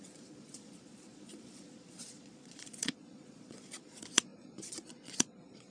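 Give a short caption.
Trading cards being handled and sorted: irregular sharp clicks and snaps of card edges against each other.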